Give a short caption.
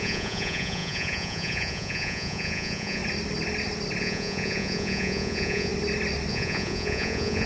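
Chorus of forest insects such as crickets or cicadas: a steady drone that pulses rapidly.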